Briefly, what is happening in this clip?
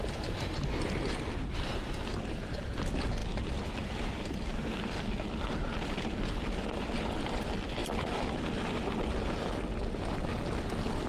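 Trek Marlin 5 mountain bike ridden off-road: a steady rush of tyre and wind noise with small clicks and rattles from the bike.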